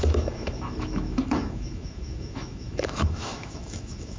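A few faint computer keyboard clicks, one of them the key press that runs a typed terminal command, over quiet room tone with a faint steady high-pitched whine.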